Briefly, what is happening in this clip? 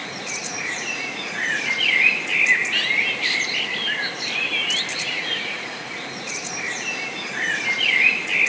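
Many small birds chirping and twittering over a faint steady hiss, as in a nature-ambience track.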